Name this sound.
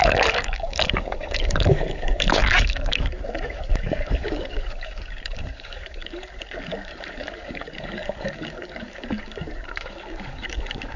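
water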